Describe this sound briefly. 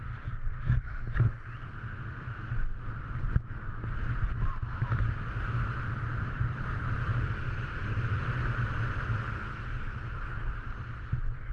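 Wind rushing over an action camera's microphone with skis hissing and scraping over packed snow during a downhill run.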